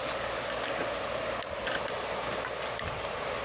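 Several light, sharp clicks, irregularly spaced, over a steady background hiss.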